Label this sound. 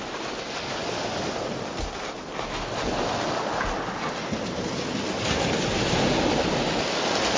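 waves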